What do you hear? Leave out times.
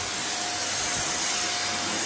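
Shark NV620UKT upright vacuum cleaner running on a carpet rug with its suction turned down, giving a steady hiss of air.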